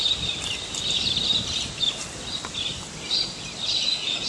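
Outdoor natural ambience: a steady high-pitched animal chorus that swells and fades, over faint background noise.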